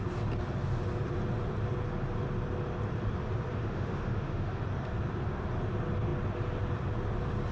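Steady low rumbling background noise with a faint steady hum above it, and a few faint light ticks near the start and near the end.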